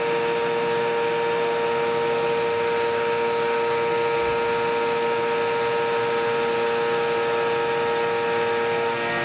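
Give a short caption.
CNC mill end mill slotting through Ampco bronze at about 7,000 rpm and 70 inches per minute: a steady cutting whine of several held tones over a noisy haze.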